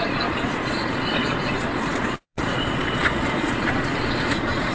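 Steady background hiss, cut off briefly twice: about two and a half seconds in and again near the end.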